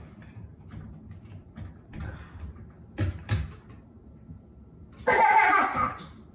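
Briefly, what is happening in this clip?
A toddler giggling in a few short, faint bursts.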